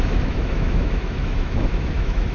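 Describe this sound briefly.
Riding noise of a moving electric scooter: wind buffeting the microphone over the rumble of the tyres on the road, steady with no distinct events.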